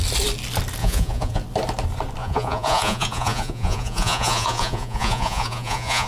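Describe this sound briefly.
Trading card pack wrappers crinkling and tearing as packs are opened and cards handled, a scatter of soft crackles and scrapes.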